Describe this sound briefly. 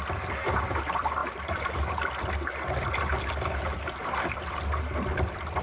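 Water rushing and gurgling along the hull of a small sailing dinghy under way, an even wash with a low rumble underneath.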